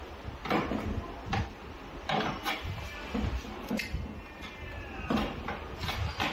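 Scattered light knocks and clicks, about one every second at irregular intervals, as the finned evaporator coil of a split air conditioner's indoor unit is handled and lowered onto its plastic chassis.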